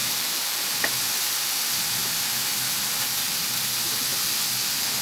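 Strips of liver frying in a hot pan with oil, garlic and spices: a steady sizzle, with one small tick about a second in.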